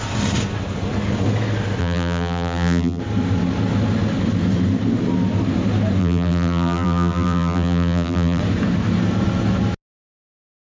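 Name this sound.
car engine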